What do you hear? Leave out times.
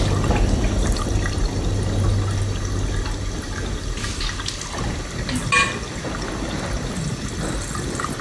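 Water running from a faucet into a sink.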